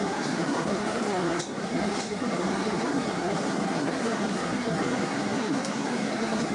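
A few light metal clinks as a forged steel strip is handled and fitted against an anvil, over a steady, even noise.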